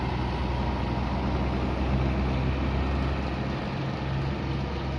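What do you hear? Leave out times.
Diesel bus engines running as buses pull away at low speed: a coach's engine gives a steady deep drone.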